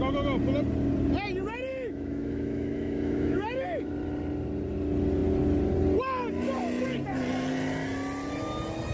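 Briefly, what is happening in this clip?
Supercharged 5.8 L V8 of a 2014 Shelby GT500 heard from inside the cabin while cruising, with road and wind noise.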